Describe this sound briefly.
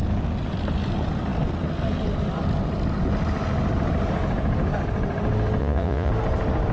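A boat's engine running steadily with a low, even drone.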